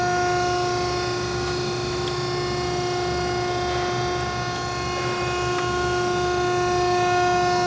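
Landis 1R universal cylindrical grinder running without a workpiece, its motors giving a steady whine over a low hum: the hydraulic pump motor and the grinding wheel drive, running smoothly.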